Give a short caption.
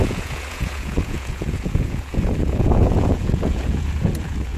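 Rain falling with gusts of wind buffeting the microphone.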